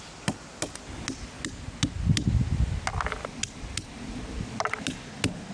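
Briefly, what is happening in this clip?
Walnuts being cracked open one at a time on a flat stone.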